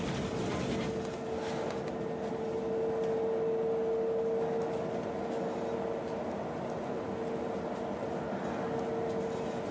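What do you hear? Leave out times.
BYD large electric bus heard from inside the cabin while driving.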